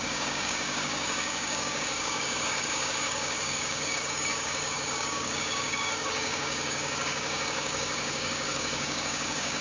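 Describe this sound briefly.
Large sawmill band saw and its drive machinery running with a steady, unchanging drone of several steady tones.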